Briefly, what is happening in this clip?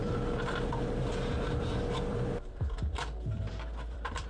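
Handling noise from unpacking a 3D printer: black foam packing rubbing as it is lifted out of the enclosure top.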